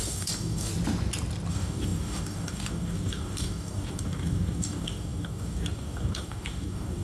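People eating crunchy snacks: chewing and crunching, with scattered small clicks and rustles of food packaging, over a low steady hum.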